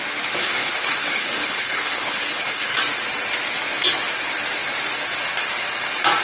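Batter sizzling steadily in hot oil on the bottom of an aluminium pot as it is spread with a spoon, with a few sharp clicks along the way.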